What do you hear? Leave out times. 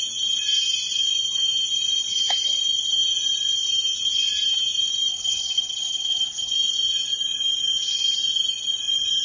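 Chorus of insects.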